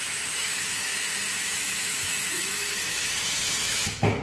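Steady hiss of air cooling the hot head of a KD 2020 COF/ACF bonding machine as it cools down after a 100 °C pre-bond. The hiss cuts off abruptly with a brief click about four seconds in.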